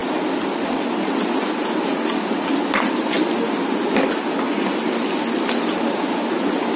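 Fingers mixing and squishing rice with chicken curry on a plate, with scattered small clicks and two sharper ones about two and a half and three and a half seconds in, over a steady hiss.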